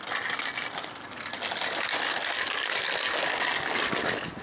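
Bicycles riding past on a rough road: a hissing rush of tyre noise with many small clicks and rattles, swelling in the middle and easing near the end.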